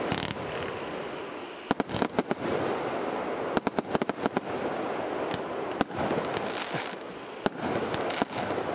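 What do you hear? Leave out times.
A 100-shot, 0.8-inch firework cake (battery) firing in rapid succession.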